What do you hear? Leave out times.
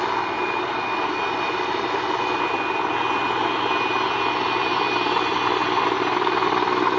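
Sikorsky S-64 Skycrane heavy-lift helicopter hovering with a steel tower section slung beneath it.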